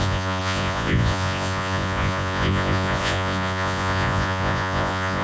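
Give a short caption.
Pot of vegetable soup sizzling on the stove, a steady hiss.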